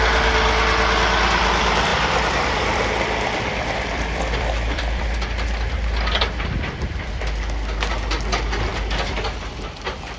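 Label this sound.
heavy machinery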